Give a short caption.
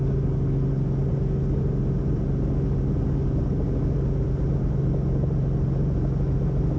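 Helicopter in flight: a loud, steady engine and rotor drone.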